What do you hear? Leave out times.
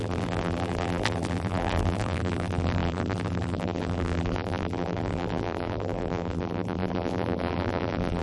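River water rushing over riffles below a footbridge: a steady rushing noise.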